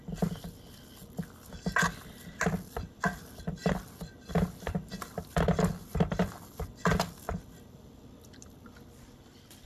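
A metal spoon stirs and mashes a thick, crumbly paste in a stainless steel bowl, with irregular knocks and scrapes against the bowl's side and wet squishing. The sound stops about seven seconds in.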